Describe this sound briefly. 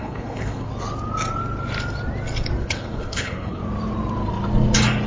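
A siren wailing slowly up and down in the distance, over the low steady hum of idling diesel locomotives.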